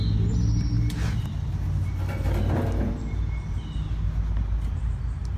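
Outdoor background of a steady low rumble with faint bird calls, and a light knock about a second in as a painted canvas is handled on a wooden easel.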